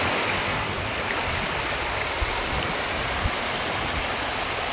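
Small woodland stream running steadily over rocks and a low cascade, with a couple of brief low bumps about halfway through.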